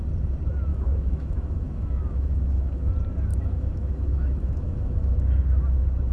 Sydney Olympic Park, NSW, Australia - By the pier
I came here with Environmental Scientist/Mosquito Specialist/Sound Artist Cameron Webb (aka Seaworthy) who normally works in this area who . And we did a little recording :)
Recorded with a pair of Usi's (Primo EM172's) into an Olmypus LS-5.
Silverwater NSW, Australia, 31 August 2015